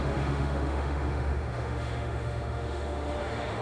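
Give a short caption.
Classic diesel race trucks running hard on a circuit, engine pitch dropping as each one passes, and growing louder again as another comes through.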